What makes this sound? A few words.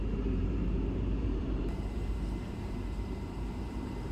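train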